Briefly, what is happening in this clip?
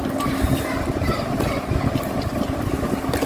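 A steady low mechanical hum with a faint even tone, likely from a fan or motor in the room. Scattered light clicks and taps from people eating by hand off plates sit over it.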